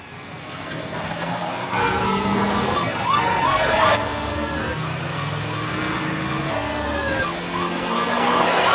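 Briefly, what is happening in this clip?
Police car sirens wailing over car engines revving hard in a high-speed car chase, with tyre skids.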